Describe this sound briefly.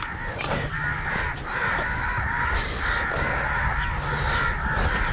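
Many crows cawing together in a continuous background chorus.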